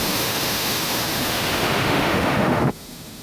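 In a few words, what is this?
train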